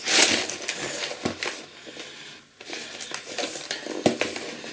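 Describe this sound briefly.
Plastic shrink-wrap being torn and crinkled off a cardboard toy box: irregular crackles and rustles.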